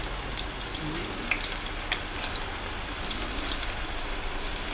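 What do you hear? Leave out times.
Thin raw banana slices deep-frying in a pan of hot oil.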